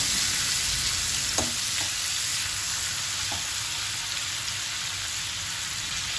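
Prawns frying in hot coconut oil on high flame, a steady sizzle that slowly gets quieter, with a few faint clicks in the middle.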